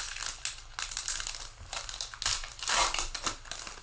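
Foil trading-card pack wrapper crinkling as it is handled and torn open, with one loud rip about three seconds in.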